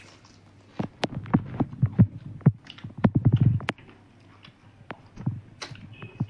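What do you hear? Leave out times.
Close-miked eating sounds: chewing and the clicks of fingers working rice and curry on steel plates.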